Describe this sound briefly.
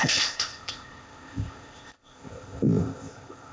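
Split chickpeas (chana dal) tipped from a steel bowl into an aluminium pot.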